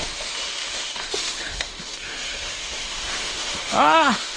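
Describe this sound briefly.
A carbon gravel bike rolling over a leaf-covered dirt trail: continuous tyre and drivetrain noise with knocks and rattles from the bumps, and wind rumbling on the microphone.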